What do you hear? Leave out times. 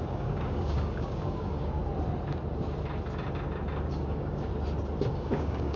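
Inside a moving double-decker bus.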